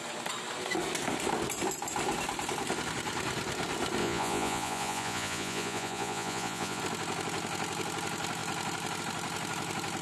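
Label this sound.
diesel engine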